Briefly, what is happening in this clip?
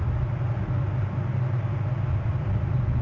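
A loud, steady low rumble on an outdoor microphone, with a few short, high chirps coming through it.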